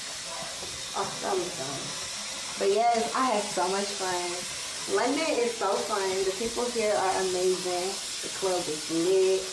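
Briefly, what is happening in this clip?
Indistinct, fairly quiet talking in short phrases over a steady hiss.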